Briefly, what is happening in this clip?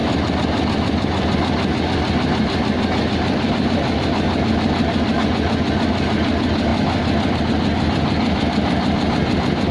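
Homemade grandong dump truck's engine idling steadily with a fast, even pulse.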